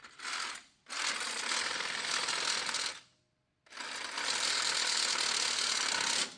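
Cordless reciprocating saw cutting through a steel frame tube, running in several runs of one to a few seconds that start and stop.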